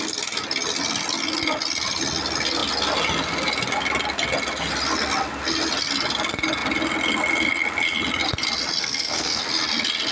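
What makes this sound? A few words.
wood lathe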